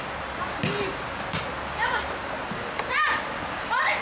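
Boys shouting short, high calls to each other on a football pitch, the loudest about three seconds in. A sharp thud of the ball being kicked comes about a second in.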